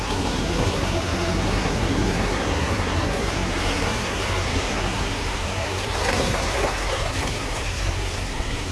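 Sea surf washing up a sandy beach: a steady rush of waves and shallow water over the sand.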